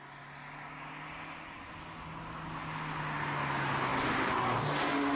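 Mazda MX-5 roadster approaching with a steady engine note that grows louder, then passing close by with a brief rush of air and tyre noise about four and a half seconds in.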